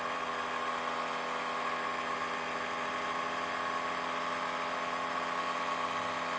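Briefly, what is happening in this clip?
Paramotor (powered paraglider) engine and propeller running steadily in flight, a constant drone whose pitch wavers only slightly.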